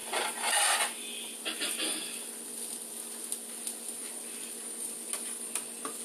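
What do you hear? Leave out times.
Plates and utensils clattering in a kitchen.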